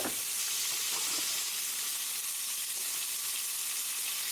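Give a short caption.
Chunks of top sirloin steadily sizzling in hot oil in a large pot on a camp stove burner turned up to full: the meat is browning.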